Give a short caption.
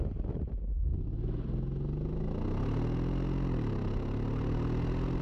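Mercedes-Benz E 500's 4.7-litre twin-turbo V8 running under way, heard close to the car with tyre and wind rush. Its note rises and falls several times as the car accelerates through the gears and lifts off.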